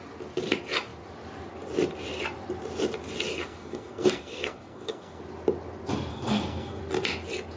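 Small knife dicing an onion on a white plastic cutting board: irregular knocks of the blade on the board, one or two a second, with crisp cuts through the onion.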